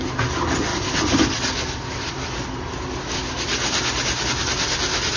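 A cloth rubbing over a plastic car roof grab handle as it is wiped clean. From about halfway the wiping settles into quick, even strokes, several a second.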